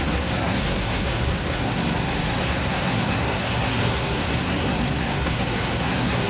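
Escorts Steeltrac 15 hp mini tractor's diesel engine running steadily while the tractor drives at road speed, heard loud from the driver's seat.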